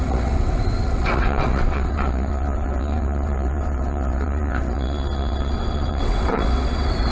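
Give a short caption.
Irisbus Citelis city bus with a natural-gas (CNG) engine, heard from inside: the engine idles while the bus stands at a stop.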